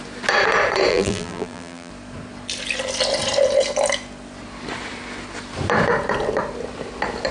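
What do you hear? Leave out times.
Pancake batter ingredients going into a glass jar one after another.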